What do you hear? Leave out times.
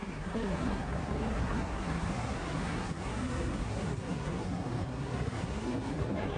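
Quadcopter drone's electric motors.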